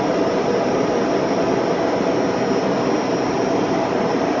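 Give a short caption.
Steady mechanical whir of a film projector running: an even hiss with a constant hum that does not change, carrying none of the show's own sounds.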